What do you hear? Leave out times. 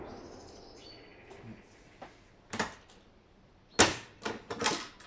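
One shot from a Mauser bolt-action rifle in .300 Savage.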